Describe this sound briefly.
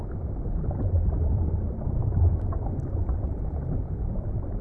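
Underwater ambience: a continuous muffled, low rumble of water, swelling louder now and then, with a few faint ticks.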